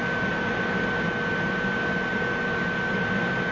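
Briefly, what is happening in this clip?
Electric train noise.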